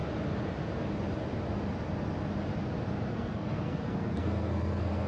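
Steady mechanical hum and rush of an airport ground support cart running beside a parked airliner, the low hum growing stronger about four seconds in.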